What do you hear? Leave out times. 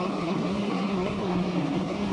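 Tour bus engine running steadily, heard from inside the passenger cabin.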